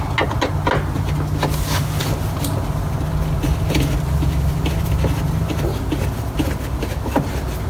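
A few light clicks and taps of hand work on the dashboard as a T20 Torx screw on the Porsche Boxster's instrument cluster is undone, the sharpest about half a second in, over a low steady hum.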